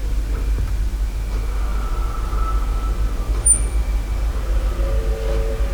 quiet doors, and cricket, getting more distant and silent with nearby autumn